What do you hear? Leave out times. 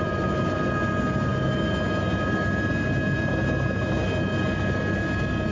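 Helicopter's turbine engine and rotor heard from inside the passenger cabin as it lifts off. It is a steady, loud drone with a constant high turbine whine over a dense low rotor rumble.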